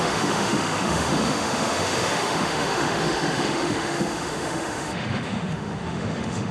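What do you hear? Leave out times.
Tram passing on street track.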